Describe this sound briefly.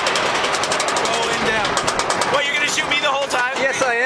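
Rapid, steady mechanical clatter of a steel roller coaster train on its chain lift, its anti-rollback dogs ratcheting as it climbs, with riders' voices over it.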